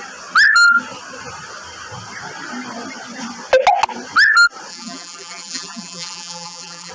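Short, loud whistle-like calls that sweep up in pitch: one about half a second in, then two more close together around the middle.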